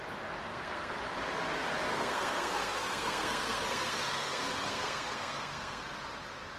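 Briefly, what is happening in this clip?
Street traffic noise, with passing cars swelling up and fading away.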